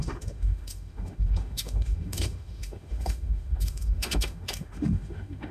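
A car rolling slowly over a potholed, waterlogged dirt road, heard from inside the cabin: an uneven low rumble with irregular clicks and rattles, and a brief squeak about four and a half seconds in.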